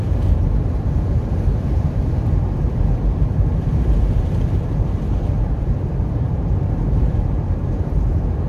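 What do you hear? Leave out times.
A car driving steadily along a multi-lane road: a continuous low rumble of tyres on asphalt and engine, with no sudden events.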